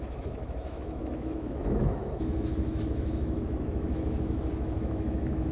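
Fishing boat's engine running steadily: a low rumble with a steady hum that settles in about two seconds in.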